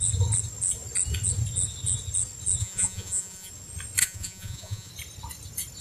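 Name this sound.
insect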